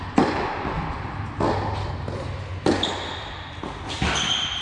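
Tennis ball struck back and forth in a rally: four sharp racket-and-bounce impacts about a second and a quarter apart, with two short high squeaks from shoes on the hard court in the second half.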